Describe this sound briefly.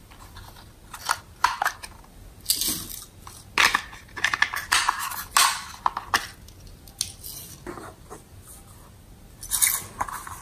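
Hands handling and opening small plastic toy containers and shaking out glitter and sprinkles over slime: an irregular run of short rustles, clicks and crackles with quiet gaps between.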